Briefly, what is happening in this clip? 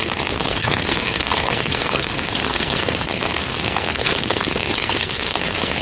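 Rain pattering on the tent's fabric: a steady hiss of many small drop ticks, with a few louder knocks and rustles as gear is handled.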